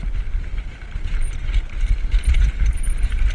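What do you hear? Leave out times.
Diamondback Recoil 29er mountain bike rolling fast over a rocky dirt trail: tyres crunching on gravel, the bike rattling, and wind buffeting the microphone.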